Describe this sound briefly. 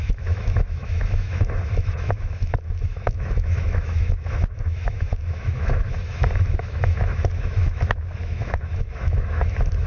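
Wind buffeting the microphone of an action camera mounted on a windsurf rig: a steady heavy rumble, with water rushing and splashing under the board as it sails at speed.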